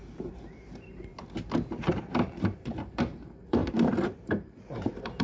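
Hard plastic clicking and knocking as a Ford C-Max tail lamp is levered and pulled out of its plastic retaining clips: a run of irregular clicks and rattles, the sharpest about three and a half seconds in.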